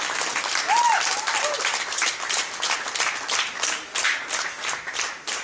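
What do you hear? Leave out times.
Crowd applauding.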